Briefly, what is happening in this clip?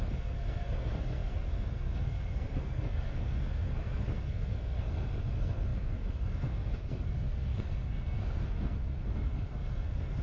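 Motorcycle riding along at a steady pace: the engine runs continuously under a loud, dense low rumble, and its tone drifts a little in pitch now and then.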